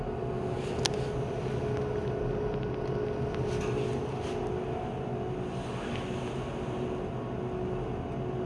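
Steady machine hum with a few constant tones, like a fan or appliance running, with a sharp click about a second in and another near the end.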